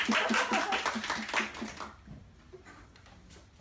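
Small audience clapping in quick, even claps, ending about two seconds in.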